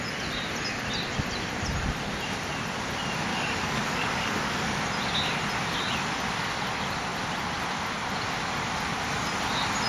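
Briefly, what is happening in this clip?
Outdoor park ambience.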